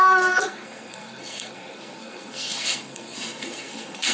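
A young child's voice holds a short drawn-out note at the start, then the faint steady hum of a lift car; near the end a sharp knock sounds.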